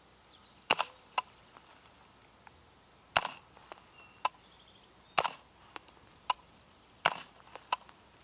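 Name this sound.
suppressed carbine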